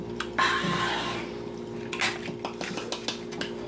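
Clicks and crackles of a plastic blister-pack card being handled, with a rustle early on and a sharp click about two seconds in, over a faint steady hum.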